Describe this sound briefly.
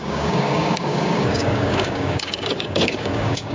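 Hands handling computer hardware: repeated clicks, knocks, scrapes and rattles of metal and plastic parts of a motherboard and a graphics card.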